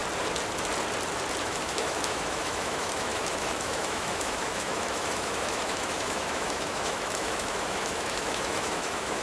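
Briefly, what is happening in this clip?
Steady gentle rain, an even hiss with many scattered light ticks.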